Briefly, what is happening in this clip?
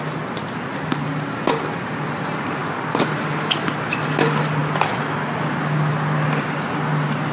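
Tennis balls struck by rackets and bouncing on a hard court: a string of sharp pocks at irregular intervals.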